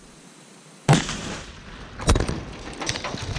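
A 12-pound Tannerite binary-explosive charge detonating in a Kia Sportage, picked up right on the car. A sudden sharp blast comes about half a second in, a second sharp bang follows about a second later, and then a rough rushing noise builds.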